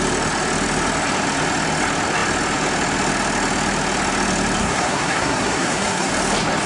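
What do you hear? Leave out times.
Backhoe loader's diesel engine running loud and steady as its arm digs earth.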